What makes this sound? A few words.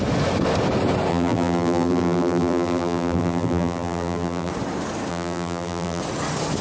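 outdoor ambience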